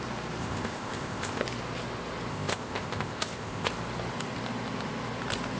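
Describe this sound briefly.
Steady machine hum with scattered sharp clicks and taps.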